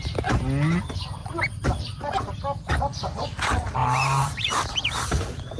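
Goslings peeping: short, high calls, most of them about three and a half to four and a half seconds in, with a lower, longer call among them.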